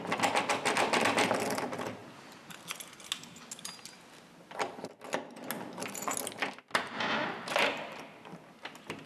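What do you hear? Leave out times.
A ring of keys jangling and clicking as they are tried in a door lock and the doorknob is turned, in two bursts of rapid metal clicks.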